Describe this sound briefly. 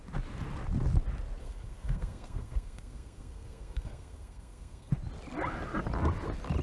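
Handling of fishing gear while unhooking a bass: scattered sharp metallic clicks and rattles from the lip-grip and lure.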